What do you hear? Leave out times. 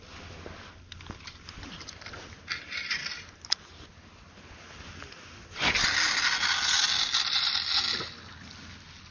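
Rustling and scraping from handling fishing gear and a plastic bag of sardine bait on a dry dirt bank.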